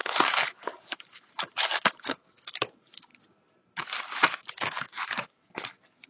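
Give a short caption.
Foil wrappers of trading-card packs crinkling and crackling as the packs are handled and stacked, in short irregular bursts with sharp clicks.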